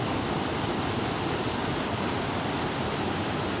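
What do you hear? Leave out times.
Snowmelt water rushing and splashing white over boulders in a mountain stream, recorded close up: a steady, unbroken roar of water.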